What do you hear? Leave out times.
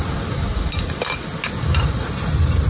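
Wind buffeting the microphone in low gusts over a steady high hiss.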